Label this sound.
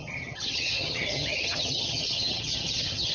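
bulbul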